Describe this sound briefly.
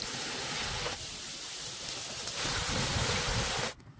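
Shredded potato frying in hot oil in a cast-iron pot.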